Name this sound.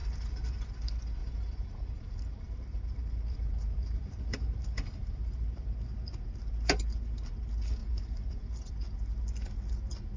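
cutlery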